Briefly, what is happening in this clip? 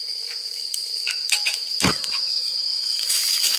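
Insects trilling in one steady high tone throughout.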